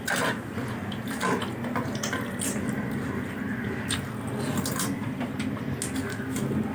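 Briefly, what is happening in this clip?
A person eating fried chicken: quiet chewing and wet mouth sounds.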